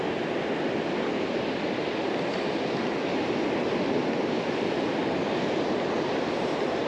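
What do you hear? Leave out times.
Ocean surf breaking and washing up over a sandy beach: a steady rushing noise that never lets up.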